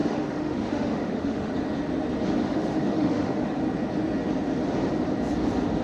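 Union Pacific autorack freight cars rolling past, a steady noise of steel wheels on rail.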